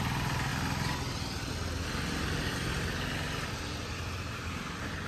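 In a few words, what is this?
vehicle engine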